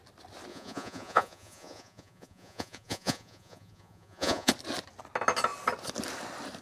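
Knife blade cutting through packing tape on a cardboard box: scattered scrapes and taps, then a denser rustle of cardboard and tape being pulled apart in the last couple of seconds.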